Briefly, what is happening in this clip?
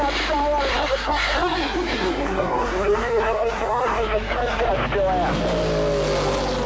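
V8 Supercar race engines revving and passing, their pitch rising and falling again and again.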